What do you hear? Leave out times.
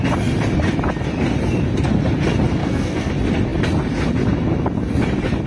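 Indian Railways express passenger train running at speed, heard from aboard the coach: a steady rumble of wheels on the rails, broken by irregular clattering clicks over the track.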